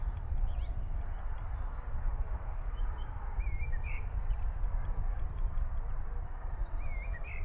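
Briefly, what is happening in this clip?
A steam-hauled goods train passing.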